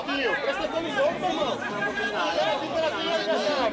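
Several people talking over one another in overlapping, unintelligible chatter close to the microphone.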